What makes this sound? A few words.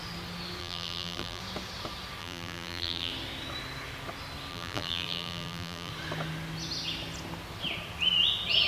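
songbirds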